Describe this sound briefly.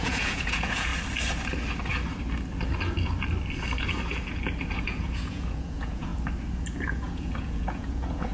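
A man chewing a mouthful of burrito close to the microphone: soft, irregular mouth clicks and smacks.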